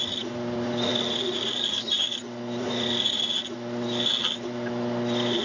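Band saw running with a steady hum while its blade cuts into a hickory block in several short passes. The cutting noise breaks off and starts again every second or so as the block is fed in and backed out.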